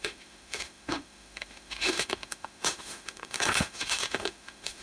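Card-and-plastic retail package of a pocket bellows kit crinkling and rustling as it is handled, in short irregular bursts with a few light clicks; the loudest rustle comes about two-thirds of the way in.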